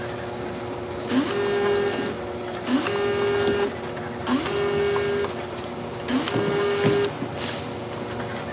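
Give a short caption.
Automatic jar-labeling machine running: a steady hum from the conveyor, with a short whirring burst as each jar is labeled.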